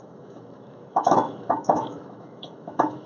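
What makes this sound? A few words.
vegetables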